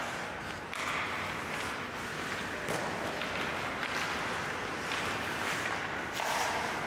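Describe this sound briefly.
Ice hockey practice on an indoor rink: skate blades scraping the ice, with repeated knocks and thuds of sticks and pucks striking the boards and each other, echoing in the arena, and players' voices calling now and then.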